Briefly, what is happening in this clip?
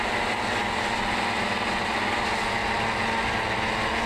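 DJI Phantom 2 quadcopter's four motors and 9-inch carbon-fibre propellers buzzing loudly in flight, heard from the camera mounted on the drone itself.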